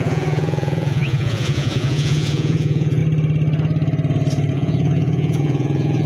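A small engine running steadily close by, with a fast, even pulse and no revving.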